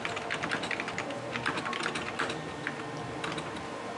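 Typing on a computer keyboard: irregular runs of key clicks, with one keystroke louder than the rest about two and a half seconds in.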